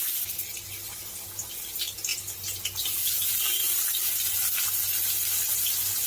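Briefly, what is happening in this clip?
Sliced onions sizzling in hot oil in a wok.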